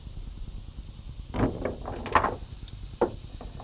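A large, heavily weighted cast net being gathered and handled: a few short rustling bursts around the middle and a single sharp knock near the end, over a steady low rumble.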